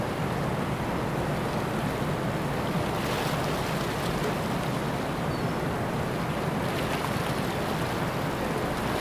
Niagara Pkwy, Niagara-on-the-Lake, ON, Canada - Tailrace of Sir Adam Beck II Generating Station
This recording was made with an H2n placed on the railing of a platform overlooking the tailrace of Sir Adam Beck II (SAB II) Generating Station in Niagara Falls, Ontario. We hear the hum of SAB II, the spill of water returned from the station to the Lower Niagara River, and the cry of gulls. SAB I and II have a combined generating capacity of about 2,123 megawatts – enough to power more than one million homes each year. The Niagara River Corridor is an Important Bird and Bird Diversity Area (IBA) frequented by at least 18 gull species. With thanks to Ontario Power Generation.
Golden Horseshoe, Ontario, Canada, 16 November 2020